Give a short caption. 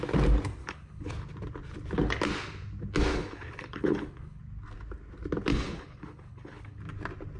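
Cardboard box and packaging being opened and handled: irregular thunks and knocks mixed with short scrapes and rustles of cardboard and plastic.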